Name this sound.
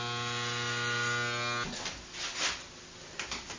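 hair clippers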